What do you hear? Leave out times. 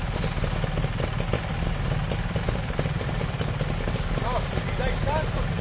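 Trials motorcycle engine idling close by, a steady low rumble, with faint voices of other riders calling out from down the trail.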